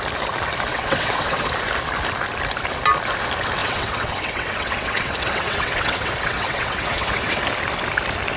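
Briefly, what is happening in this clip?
Chicken curry sizzling steadily in a steel pot over a wood fire while a metal ladle stirs the meat and gravy.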